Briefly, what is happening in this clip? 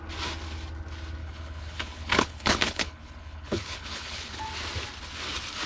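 Plastic bags crinkling and rustling as they are opened and rummaged through by gloved hands, in irregular crackling bursts with a few sharp knocks.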